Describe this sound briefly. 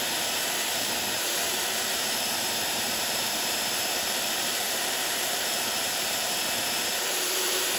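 Power saw running steadily, cutting a blank from a block of aluminium.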